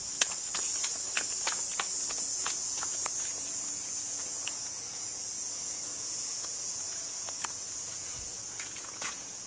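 Steady high-pitched chorus of insects, with irregular footsteps and small clicks of someone walking through grass.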